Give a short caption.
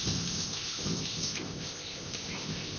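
A low, uneven rumbling noise with a faint hiss above it.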